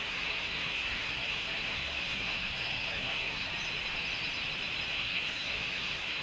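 Steady chorus of night insects, a constant high-pitched drone with a few faint high ticks.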